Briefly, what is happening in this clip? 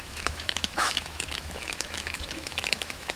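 A group of cats eating dry kibble off concrete: many quick, irregular crunches and clicks of chewing and of pellets being nudged about, over a low steady hum.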